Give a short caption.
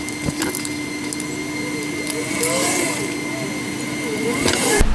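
Small electric precision screwdriver whirring as it backs out the screws holding the circuit board, with scattered sharp clicks of handling.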